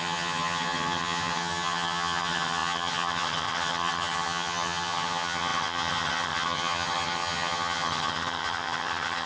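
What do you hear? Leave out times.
Handheld electric heat gun running steadily, blowing hot air.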